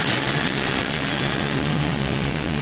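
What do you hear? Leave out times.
DAF XF truck running at low speed, heard from inside the cab: a steady diesel engine rumble under tyre and road noise.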